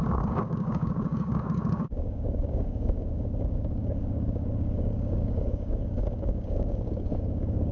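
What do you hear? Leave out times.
Honda VTX1300C V-twin running steadily while the motorcycle is ridden, with a low road rumble.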